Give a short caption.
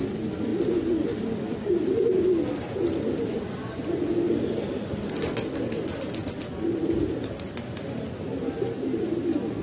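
Domestic pigeons cooing continuously, their low coos overlapping into an unbroken murmur.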